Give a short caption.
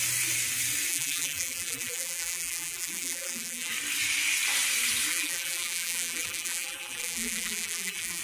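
Hot oil sizzling in a cast-iron tawa as masala-coated fish pieces are laid in to shallow-fry.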